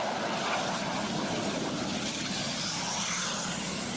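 Helicopter gas turbine engine fitted in a minivan, running loud: a rushing noise with a steady high whistle. Over the second half a high whine climbs in pitch as the van pulls away under the turbine's power.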